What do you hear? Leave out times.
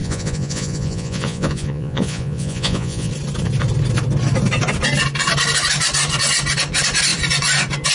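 A slotted spatula scraping and tapping rapidly against a nonstick frying pan while folding an omelette, over a low steady hum.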